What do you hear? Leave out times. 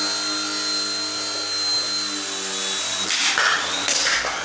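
Micro RC helicopters' electric rotor motors whining as they hover until their batteries run flat.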